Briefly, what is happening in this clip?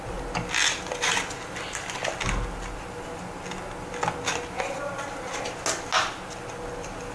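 Thin plastic chocolate mould crackling and clicking as set chocolates are pressed out of it, with light taps as they are set down on a plate.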